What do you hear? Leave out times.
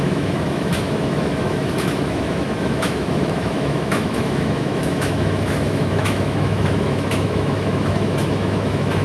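Indesit IDC8T3 condenser tumble dryer running mid-cycle: a steady motor and fan hum as the drum turns, with frequent irregular light clicks from the tumbling load.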